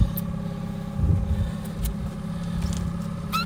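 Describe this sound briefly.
Boat's outboard motor running steadily at trolling speed, with scattered knocks and bumps of handling on deck.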